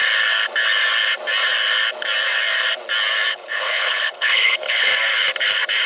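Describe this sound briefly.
Bowl gouge cutting into an olive ash bowl spinning on a wood lathe while the inside is hollowed: a scraping cut of wood shavings peeling off, in repeated short passes with brief gaps between them.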